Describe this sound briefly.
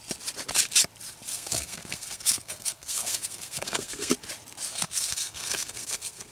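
Baseball cards being flipped off a stack one after another and dropped onto a pile: quick, irregular papery flicks and light slaps, several in a row with short gaps.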